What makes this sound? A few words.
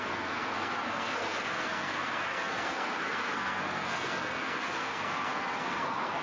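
traffic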